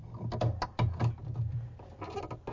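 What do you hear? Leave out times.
Irregular plastic clicks and knocks as a gloved hand fits the plastic mounting bracket onto a Whirlpool refrigerator evaporator fan motor and snaps it into place.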